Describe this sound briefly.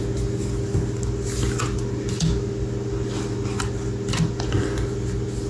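Baseball trading cards handled one at a time, faint scattered flicks and taps of card stock as they are slid off a stack and laid on a pile, over a low steady hum.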